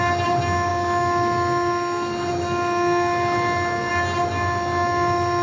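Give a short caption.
CNC router spindle motor running with a steady, high-pitched whine that holds one pitch throughout, over a rough low rumble from the machine.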